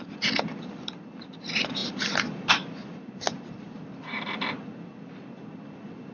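A few faint, scattered clicks and rustles over quiet courtroom room tone.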